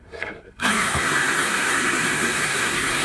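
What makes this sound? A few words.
power ratchet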